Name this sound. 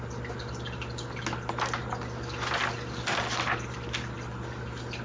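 room tone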